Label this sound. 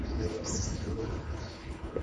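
chirping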